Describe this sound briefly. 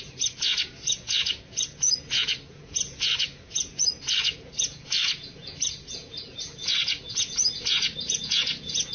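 Cucak cungkok leafbird singing its 'tembakan' (shot) notes.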